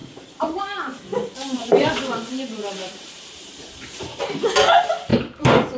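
Indistinct talking among several people in a kitchen, with a steady hiss through the middle and a few sharp clacks of utensils or a drawer near the end.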